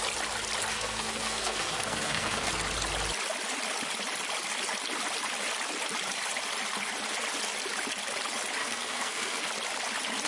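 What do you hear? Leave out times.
Water rushing steadily down a narrow channel and splashing around a small homemade water turbine set in the flow.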